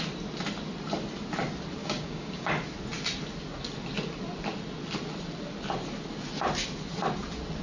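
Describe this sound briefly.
Chef's knife chopping green bell pepper on a wooden cutting board.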